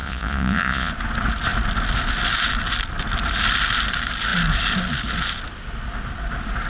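Wind buffeting the microphone of a body-worn camera: a steady low rumble with gusts that swell and ease, dropping off briefly near the end.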